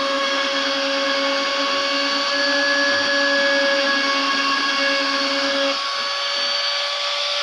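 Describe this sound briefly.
CNC router spindle running at speed with a steady high whine while its engraving bit cuts a logo into a thin metal sheet.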